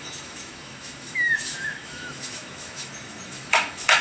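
Two sharp clicks of a plastic wall rocker switch being pressed, about 0.4 s apart near the end. Earlier a bird gives one short falling chirp.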